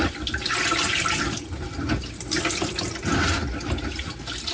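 Water trickling and dripping back into a bucket of rinse water as wet raw Romney fleece is squeezed down inside a slotted plastic basket.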